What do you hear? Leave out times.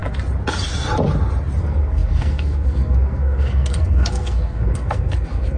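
Light clicks and a short metal scrape from hand tools working on the front kingpin and steering joint of a Ford Transit MK3.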